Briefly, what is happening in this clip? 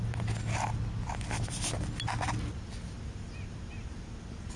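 Road traffic.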